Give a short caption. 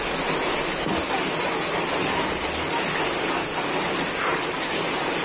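A steady, even hiss like rain falling, with a few faint clicks.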